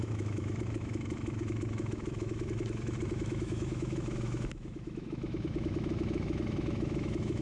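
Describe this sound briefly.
Dirt bike engine running under way on a trail, heard close up from the rider's own bike.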